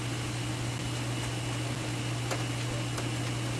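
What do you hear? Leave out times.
A steady low hum with a light hiss, and a faint high whine for most of it. About three faint clicks come as greased needle bearings are set one by one into the bore of a transmission cluster gear.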